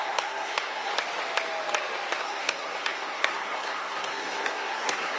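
Audience applauding, with one nearby clapper's claps standing out in a steady beat of about two and a half a second.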